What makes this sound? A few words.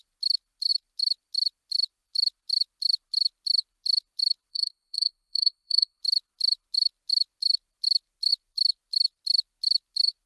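cricket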